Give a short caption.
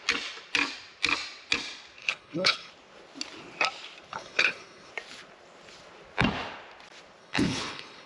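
Poll of a five-pound axe driving plastic felling wedges into the back cut of a standing pine.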